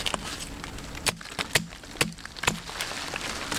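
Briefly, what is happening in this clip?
Knife blade digging into soil and roots at the base of a plant: irregular scraping with many sharp knocks and cracks.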